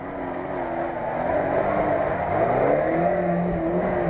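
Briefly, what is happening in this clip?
Lada Niva 4x4's engine revving as it drives off through mud.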